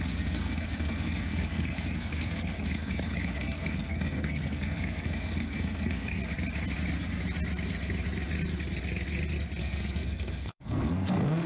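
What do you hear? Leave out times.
Loud car engines running steadily, the sound cutting abruptly from one car to the next. The longest stretch is a deep, even engine note from a car with a chrome BDS supercharger through its hood.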